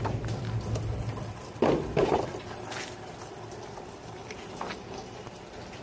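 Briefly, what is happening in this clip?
Trash being handled in a steel dumpster.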